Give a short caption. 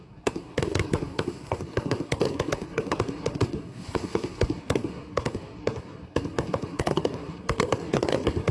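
Aerial fireworks going off in a rapid barrage.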